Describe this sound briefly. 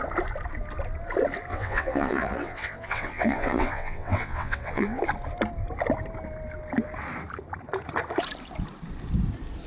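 A hooked fish splashing and thrashing at the water's surface as it is drawn in on the line, in a run of irregular sharp splashes over a low rumble.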